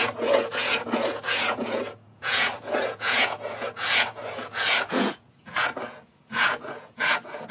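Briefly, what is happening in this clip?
Hand-held paint scraper drawn in quick repeated strokes across a wooden cabinet top, scraping off the old finish.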